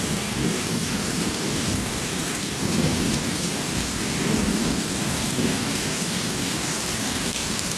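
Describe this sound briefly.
Steady rain falling on pavement.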